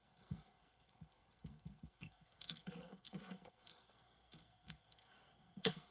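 Irregular clicks and rustles of fly-tying tools and materials being handled at a vise. They are busiest about two and a half to three and a half seconds in, with one sharp click about five and a half seconds in.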